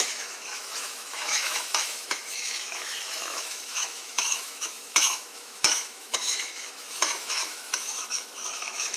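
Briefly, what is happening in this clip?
Scrambled eggs sizzling in a stainless steel frying pan while a fork stirs them, scraping and clicking against the pan bottom over and over.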